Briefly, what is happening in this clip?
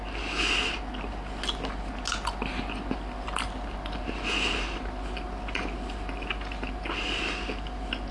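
A person chewing a piece of grilled smoked pork loin (kassler) that is a touch tough, with soft, irregular chewing sounds and small mouth clicks.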